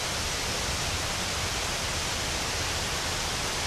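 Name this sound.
wind in leaves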